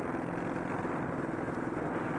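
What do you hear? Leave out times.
Trail motorcycle engine running steadily at low revs, its pitch shifting gently up and down as the bike rides a gravel forest track, heard from the bike itself over a steady rushing noise.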